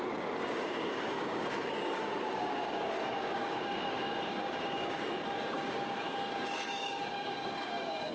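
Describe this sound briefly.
R160B subway train running into an elevated station: a steady rumble of wheels on rail with a whine from the electric traction motors that falls in pitch as the train slows.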